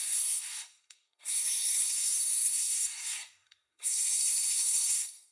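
National EZ6470 12 V cordless drill running free with no load, a steady high motor whine in short bursts of a second or two that stop and start several times as the trigger is pulled and released.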